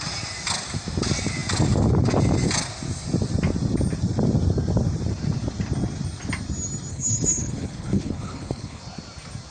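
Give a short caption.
The C62 2 steam locomotive passes close at low speed, its sound growing as it comes near.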